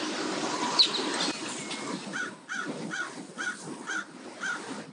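A bird giving a rapid series of harsh, identical calls, about two a second, starting about halfway through, over low background noise.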